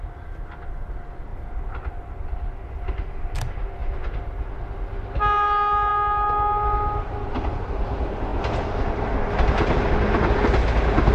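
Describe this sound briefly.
Toyama Chiho Railway electric train approaching.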